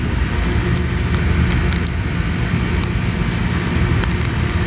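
A small clear plastic seed pouch handled between the fingers: light crinkles and clicks, with a cluster of sharper clicks near the end. A steady low rumble runs underneath.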